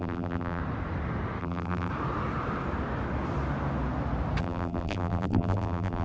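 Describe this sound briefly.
BMW 220d's four-cylinder diesel engine idling steadily at the exhaust.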